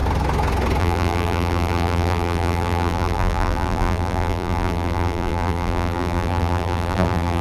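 Farm tractor's diesel engine running steadily at low speed as the tractor drives slowly along.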